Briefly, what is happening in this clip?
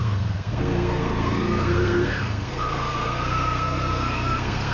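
Honda ATV engine running under throttle as it is ridden, its pitch rising and falling as the rider opens and eases off the gas.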